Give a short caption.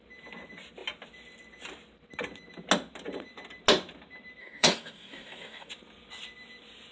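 Irregular clicks and taps of hands working on the power door lock wiring inside an open car door.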